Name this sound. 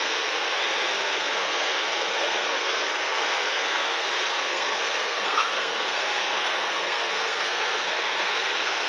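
waterfall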